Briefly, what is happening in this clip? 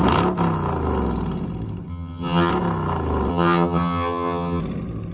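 2019 Dodge Challenger R/T's 5.7-litre Hemi V8 revved through an exhaust with a mid-muffler delete: four sharp throttle blips, each falling back toward idle.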